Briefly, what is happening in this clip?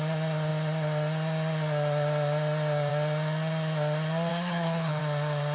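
Two-stroke chainsaw running at full throttle as it cuts into a casuarina trunk, its pitch dipping and recovering as the chain bites.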